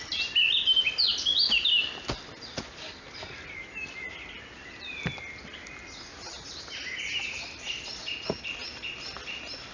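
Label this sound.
axe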